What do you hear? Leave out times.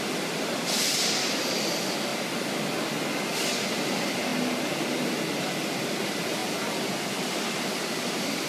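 PADE CNC router milling a curved wooden shell, heard as a steady machine noise.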